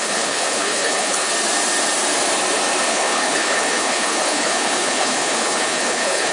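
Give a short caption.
Single-wall corrugated pipe extrusion line running: a steady, loud rush of air-like machine noise.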